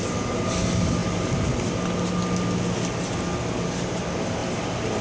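Steady mechanical hum in a large hall: a low drone and a faint high whine over a wash of background noise, with a few faint ticks.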